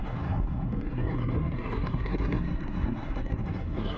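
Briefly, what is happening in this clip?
Motorcycle ride heard from the rider's seat: wind buffeting the microphone over the running engine and road noise.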